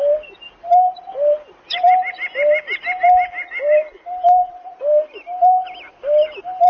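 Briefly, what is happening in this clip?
Greater painted-snipe calling.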